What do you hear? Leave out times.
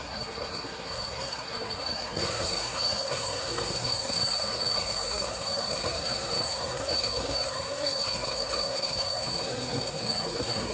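Engine lathe turning a forged steel truck axle spindle, the cutting tool shaving the spinning workpiece with a steady high-pitched squeal over the machine's running noise.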